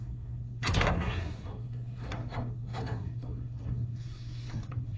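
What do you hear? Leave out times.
Two steel pipe wrenches clanking and knocking against a black iron gas pipe fitting in scattered sharp strokes.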